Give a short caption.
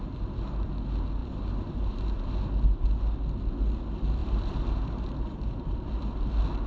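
Steady road and wind noise of a car driving at speed in strong typhoon winds, with a constant deep rumble.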